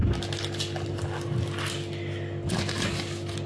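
Wooden rolling pin rolling out dough on baking paper over a wooden table: soft rolling and paper crinkling with scattered light clicks, and a low knock just after the start. A faint steady hum lies underneath.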